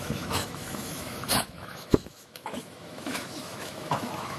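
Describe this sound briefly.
English bulldogs making short, noisy breaths and snuffles in irregular bursts.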